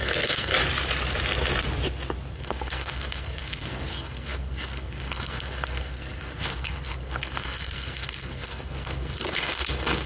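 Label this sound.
slime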